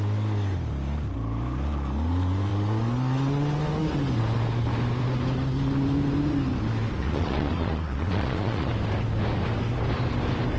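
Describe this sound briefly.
SMC Barossa 250 quad's engine running on the move.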